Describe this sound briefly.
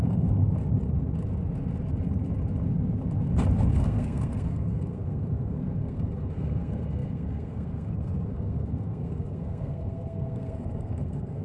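Car driving on a narrow road, heard from inside the cabin: a steady low rumble of tyres and engine.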